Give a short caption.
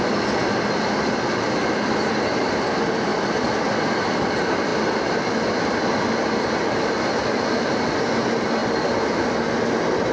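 Container wagons of a freight train rolling past at speed.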